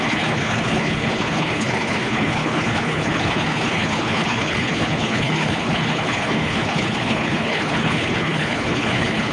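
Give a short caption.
Engine-driven coal-exploration drilling rig running steadily at a constant speed: a low engine note under a wide mechanical noise that does not change.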